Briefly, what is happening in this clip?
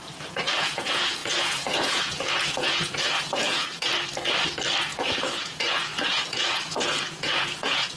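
Wooden spatula stirring raw popcorn maize kernels through hot oil in a pan.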